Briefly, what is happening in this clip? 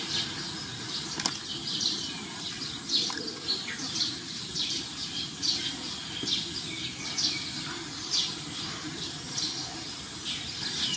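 Small birds chirping rapidly and repeatedly, in quick short notes, over a steady rushing background noise.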